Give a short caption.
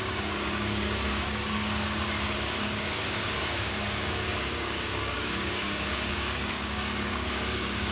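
Farmall tractor's engine running steadily under load as it drags a weight-transfer sled at walking pace.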